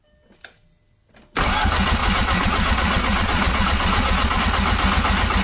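Car engine turned over by its starter motor for about four seconds. The cranking starts suddenly about one and a half seconds in, with steady even pulses, and ends with the starter winding down in a falling whine. The engine cranks without firing because no fuel is reaching it.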